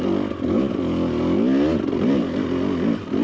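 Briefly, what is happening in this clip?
Husqvarna TE300 Pro's fuel-injected two-stroke single revving up and falling back again and again as the dirt bike is ridden over a rough trail, with clatter from the bike over rocks and brush.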